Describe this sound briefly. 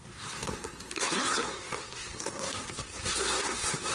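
Close-miked handling sounds of a squishy toy ball and a red silicone pouch being opened: crackling, scraping and rustling in bursts.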